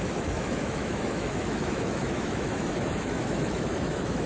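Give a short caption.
Floodwater rushing along a swollen river: a steady, unbroken rushing noise.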